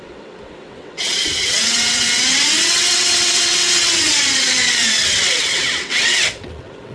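Cordless power driver turning a hex bit to run a screw into a plastic housing: the motor whine starts about one and a half seconds in, rises in pitch, holds, then slows and stops, followed by a short second burst.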